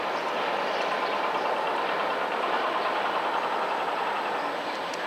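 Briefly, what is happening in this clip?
Freight wagons loaded with tank containers rolling past as the train pulls out of the station.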